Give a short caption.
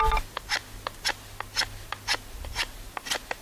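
A knife whittling wood with scattered scraping clicks.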